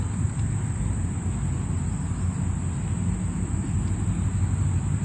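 Insects trilling steadily on one high pitch, over a low rumbling noise.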